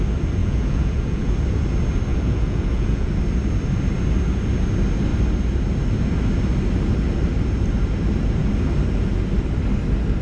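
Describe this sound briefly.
Cabin noise inside a Boeing 737-800 landing: the steady deep rumble of airflow and its CFM56 engines.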